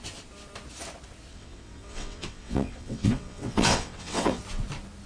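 A few scattered knocks and thuds, the sharpest about three and a half seconds in, followed by a single dull thump a moment later.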